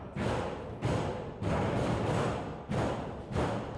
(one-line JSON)
{"title": "São Miguel-Azores-Portugal, Rabo de Peixe, percussion workshop-Michael Wimberly", "date": "2010-10-30 18:40:00", "latitude": "37.82", "longitude": "-25.58", "altitude": "6", "timezone": "Atlantic/Azores"}